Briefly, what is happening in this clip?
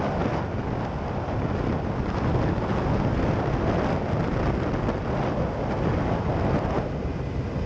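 Wind buffeting the microphone over a 2007 Yamaha R6's inline-four engine as the bike is ridden.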